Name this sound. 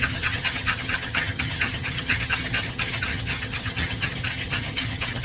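cocktail shaker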